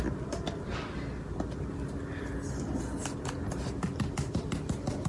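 Trading cards and rigid clear plastic card holders being handled, faint clicks and rustles with a quick run of sharp plastic clicks about four seconds in.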